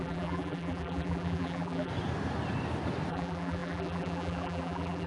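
KiHa 183 series diesel railcar train running as it moves away from the listener: a steady low rumble.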